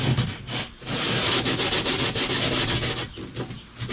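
Fine 400-grit sandpaper rubbed by hand around the wooden rim of a strip-built kayak's cockpit opening, in quick back-and-forth strokes. It pauses briefly about a second in and again near the end.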